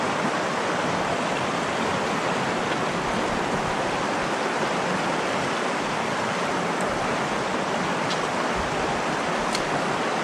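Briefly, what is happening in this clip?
River water flowing steadily, a constant rushing hiss without breaks.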